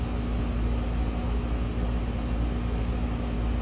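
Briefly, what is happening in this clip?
Steady outdoor background noise: a constant low mechanical hum under a faint hiss, with no distinct events.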